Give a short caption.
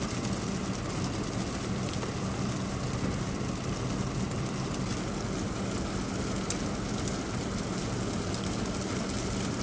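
Sleet falling: a steady hiss dotted with many fine ticks of ice pellets striking surfaces, over a low steady hum.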